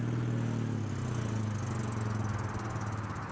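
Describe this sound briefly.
Citroën 2CV's air-cooled flat-twin engine running.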